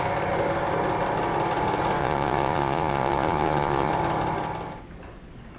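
Film projector running: a steady, fast mechanical rattle that fades out after about five seconds.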